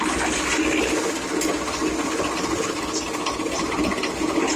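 Mini chaff cutter running while green fodder stalks are fed in, its blades chopping them with irregular crunching cuts over a steady mechanical hum.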